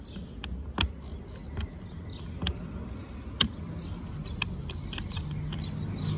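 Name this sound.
screwdriver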